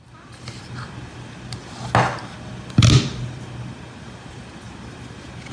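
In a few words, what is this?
knife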